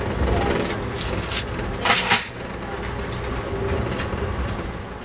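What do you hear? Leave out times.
Steady rumble and rattle of a moving Amtrak passenger car heard from inside, with frequent knocks and clunks, under background passenger chatter.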